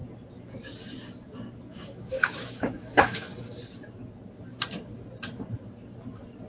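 A few faint, scattered clicks and knocks, the loudest in the middle, with a soft rustle about half a second in.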